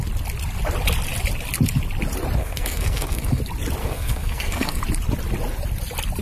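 Small fishing boat at sea with a steady low rumble, and scattered knocks and clicks as fishing gear is handled on board. One sharper knock comes about one and a half seconds in.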